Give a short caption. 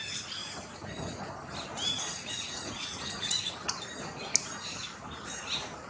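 Short high-pitched animal squeaks and chirps, several in quick succession, over a steady outdoor hiss.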